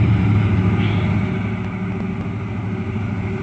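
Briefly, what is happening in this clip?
Diesel freight locomotive rumbling as it approaches.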